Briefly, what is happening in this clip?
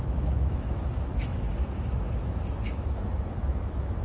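Steady low outdoor rumble without any rise or fall, with a few faint short ticks.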